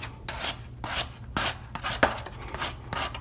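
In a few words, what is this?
hand sanding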